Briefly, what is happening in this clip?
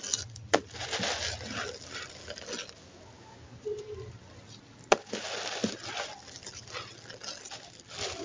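Dry sand-cement chunks crushed and crumbled by hand: irregular gritty crunching and crackling, with a few sharp cracks as pieces break, and loose grit and dust pouring and pattering back onto the pile.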